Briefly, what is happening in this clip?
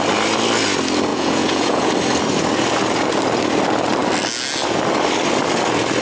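Honda 250EX ATV's single-cylinder four-stroke engine running under way on a rough dirt trail, its revs rising and falling with the throttle.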